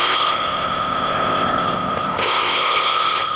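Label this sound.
bell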